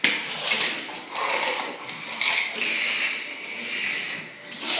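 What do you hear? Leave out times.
Children's voices, mostly quiet, with scattered clicks and rustles of plastic toys being handled on a wooden floor.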